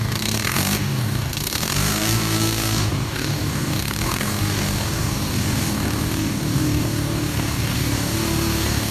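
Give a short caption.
ATV engines running steadily in shallow river water, with water splashing around the quads.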